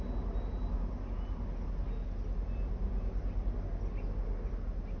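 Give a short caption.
Steady low rumble of wind buffeting the microphone, with a few faint high chirps.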